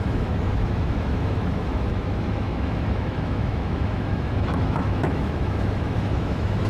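Steady low outdoor background rumble, like distant traffic. About four and a half seconds in come two sharp clicks close together, and near the end a short whoosh.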